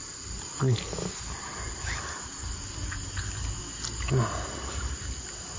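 A steady, high-pitched chorus of insects, with a man giving two short falling hums over it, about half a second in and again about three and a half seconds in.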